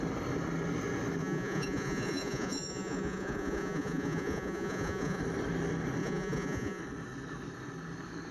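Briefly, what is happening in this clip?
Gas burner of a homemade foundry furnace firing steadily with a dense rushing sound while it heats a crucible to melt aluminium.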